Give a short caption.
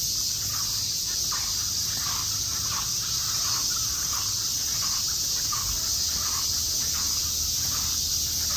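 Crows cawing again and again over a steady high-pitched drone of insects.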